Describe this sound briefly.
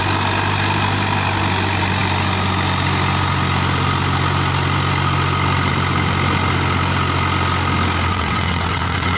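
Swaraj 855 FE tractor's diesel engine revving hard under load as it tries to haul a loaded trailer out of a waterlogged field where it is stuck.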